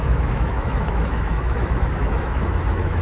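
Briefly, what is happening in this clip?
Steady low rumble with an even hiss above it, an unbroken outdoor background noise like distant road traffic.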